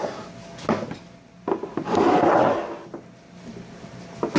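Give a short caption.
Slime being squished and stretched by hand: irregular wet clicks and squelches.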